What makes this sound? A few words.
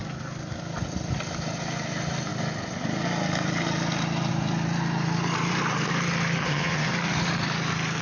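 vehicle engine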